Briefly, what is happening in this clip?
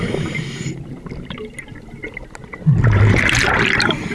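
Scuba breathing through a regulator underwater.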